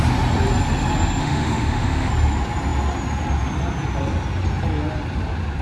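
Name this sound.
bus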